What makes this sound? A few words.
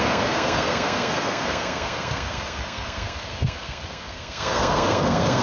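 ocean surf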